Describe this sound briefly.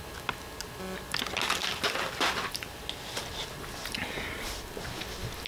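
Dry, crunchy potato snack sticks and their foil snack bag being handled: a few sharp clicks.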